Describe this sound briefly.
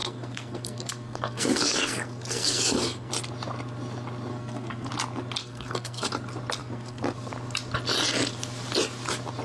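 Close-miked eating sounds: a man biting, chewing and slurping boiled beef coated in spicy garlic sauce, with wet smacks and short sucking bursts coming again and again. A steady low hum runs underneath.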